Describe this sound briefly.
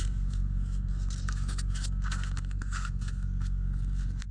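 Ford pickup truck's engine running steadily from inside the cab while driving slowly over a rough lot, with scattered clicks, rattles and scrapes on top.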